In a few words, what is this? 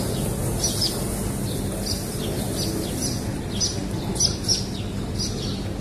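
swallow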